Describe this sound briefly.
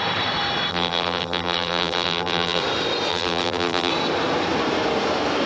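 Boeing 777-300ER's GE90 turbofan engines running on a low approach, a steady jet roar with a high fan whine that drops in pitch as the airliner passes low overhead. Later a rising tone as the engines spool up and the aircraft climbs away.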